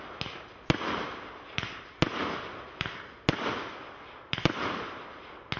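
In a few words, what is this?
firework cake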